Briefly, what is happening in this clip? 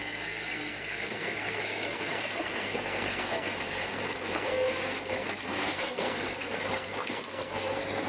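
Bulldozer's diesel engine running steadily, with a dense patter of small metallic clicks and rattles over the engine drone.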